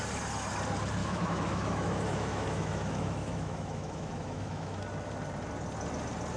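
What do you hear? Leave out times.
Vintage cars from around 1930 driving slowly past, their engines running at a low steady note under a noisy wash of street and tyre sound.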